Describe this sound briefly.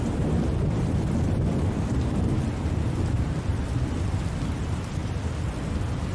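Heavy rain falling steadily.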